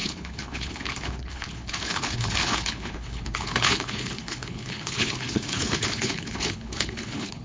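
Metallic gold foil gift wrap crinkling and rustling in an irregular crackle as a present is pulled open by hand.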